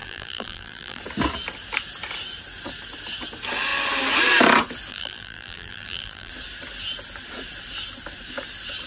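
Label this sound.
cordless drill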